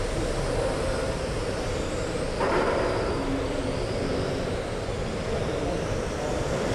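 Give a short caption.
Several 1/12-scale electric GT12 RC cars racing on a carpet track, their motors making a steady, wavering high whine.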